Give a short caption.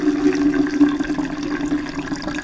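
A man urinating into an empty plastic Prime drink bottle: a steady stream splashing into the bottle with a hollow ringing note that shifts in pitch as it fills.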